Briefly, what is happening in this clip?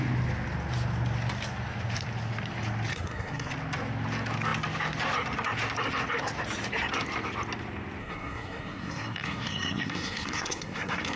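English springer spaniels panting in quick runs of short breaths, with a few sharp clicks and a low steady hum underneath.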